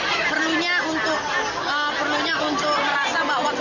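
A woman speaking Indonesian, talking on without a break.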